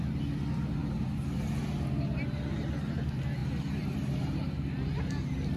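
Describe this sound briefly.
Steady low engine hum.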